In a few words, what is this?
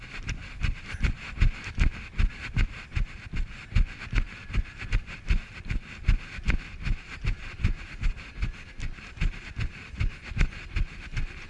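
running footsteps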